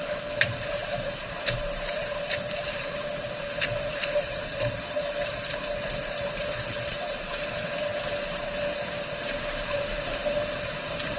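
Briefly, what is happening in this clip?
Rain falling steadily, an even hiss.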